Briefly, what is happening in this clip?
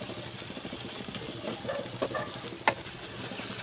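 A metal spatula scraping and tapping against a nonstick frying pan as a rolled omelette is pushed along, with a few sharper clicks.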